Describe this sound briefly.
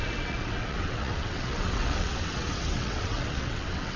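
City street traffic: vehicle engines running and idling under a steady low rumble.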